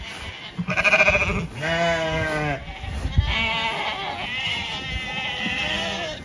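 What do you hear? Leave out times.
A flock of Zwartbles sheep bleating, one call after another with some overlapping.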